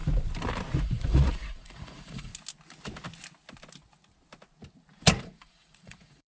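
Hands working a small retainer clip onto the shift linkage of a VW GTI mk4's shifter assembly: dull knocks and rustling in the first second and a half, then scattered small clicks, with one sharp click about five seconds in. The sound cuts off suddenly near the end.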